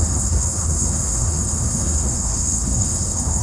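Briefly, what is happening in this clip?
Crickets chirring in a steady, unbroken high-pitched chorus, with a low rumble underneath.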